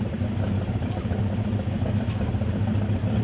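Light super stock pulling tractor's engine running steadily at idle, a loud, even low drone that holds its pitch.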